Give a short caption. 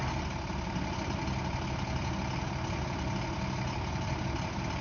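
Rollback flatbed truck's engine running at raised speed to drive the hydraulics while the deck tilts and slides back.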